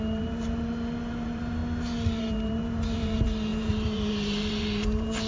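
Vacuum cleaner running steadily, its motor giving a constant hum and whine over the rush of air being sucked through the hose, with a few light knocks of the nozzle.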